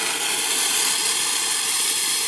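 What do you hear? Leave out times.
Xplode 'Partyfieber' table firework.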